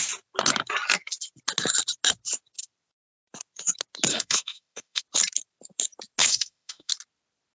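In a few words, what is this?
scraping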